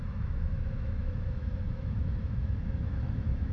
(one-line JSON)
{"date": "2021-08-31 04:00:00", "description": "04:00 Berlin, Alt-Friedrichsfelde, Dreiecksee - train junction, pond ambience", "latitude": "52.51", "longitude": "13.54", "altitude": "45", "timezone": "Europe/Berlin"}